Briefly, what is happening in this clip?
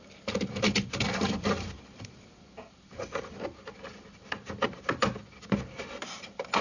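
Hands handling the carbon filter and the plastic back wall inside a Bambu Lab P1S enclosure.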